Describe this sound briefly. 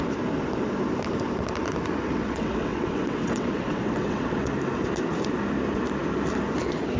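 Plastic shrink-wrap being torn and crinkled off a sealed smartphone box, with scattered clicks and scrapes as hands handle the cardboard box.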